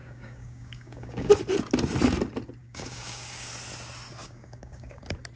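Handling noise close to the microphone: a knock about one and a half seconds in, a second of rustling, then a steady scraping hiss for about a second and a half that stops abruptly.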